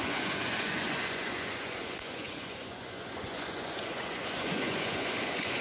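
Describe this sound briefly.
Sea surf washing in over shallow water on a sandy beach.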